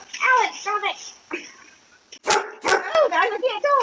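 Short pitched cries from the animals crowding the box: one early, one about a second in, and several close together near the end. Two sharp knocks come a little past halfway.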